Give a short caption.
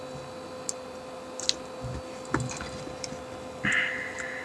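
Scattered light clicks and taps at irregular intervals as the opened iPod Color's metal back case and front shell are handled, over a steady faint hum.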